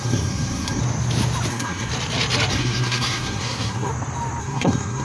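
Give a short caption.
Chickens.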